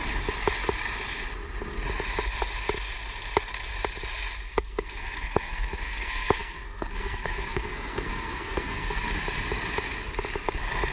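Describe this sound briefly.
Wind buffeting a moving action camera's microphone, mixed with the hiss and scrape of skis carving on groomed snow.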